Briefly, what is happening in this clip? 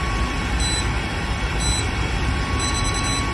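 K-Laser class 4 therapy laser emitting short high beeps at regular intervals while it delivers a laser acupuncture dose, with a faint steady tone beneath.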